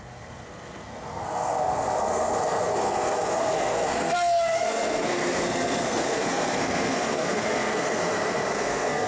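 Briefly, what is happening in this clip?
Two ET22 electric locomotives running coupled in tandem pass close by.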